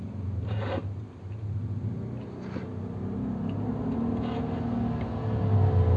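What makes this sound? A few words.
desoldering pump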